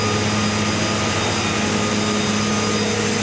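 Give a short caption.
1995 Morbidelli Author 504 pot-and-rail CNC router machining a wood panel, its spindle and dust extraction running together as a loud, steady machine noise. The tones inside the noise shift in pitch as the cutting head works across the panel.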